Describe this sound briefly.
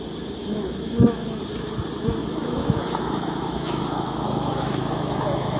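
Dwarf honey bees buzzing around their open comb as it is being cut.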